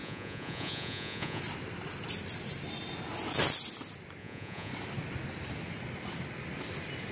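Steady outdoor background noise with scattered short clinks and clicks, and one loud, sudden burst of noise lasting about half a second, about three seconds in.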